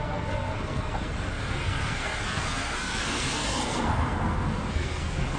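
City traffic on a rain-soaked street: a steady low rumble with a vehicle's tyres hissing through standing water as it passes. The hiss builds from about one and a half seconds in and stops abruptly about three and a half seconds in.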